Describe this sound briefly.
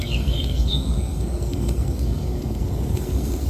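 Birds chirping in a few scattered bursts over a steady low outdoor rumble.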